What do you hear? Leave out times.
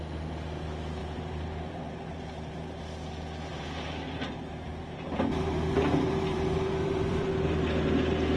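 Vermeer stand-on mini skid steer's engine running steadily as the tracked loader scoops and dumps gravel.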